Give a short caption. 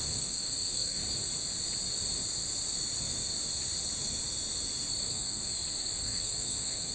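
Steady, high-pitched chorus of many night-singing insects in the trees.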